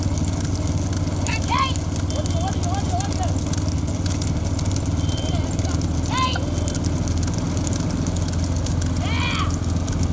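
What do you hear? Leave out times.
A pack of motorcycles runs steadily close behind a racing bullock cart.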